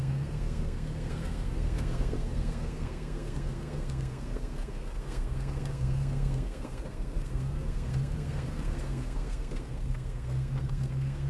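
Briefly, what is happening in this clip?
Off-road vehicle driving slowly on a dirt trail: a steady low engine drone with a rumble beneath it. The drone eases and comes back a few times, and faint small clicks and knocks are scattered through it.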